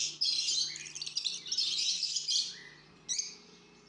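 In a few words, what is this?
budgie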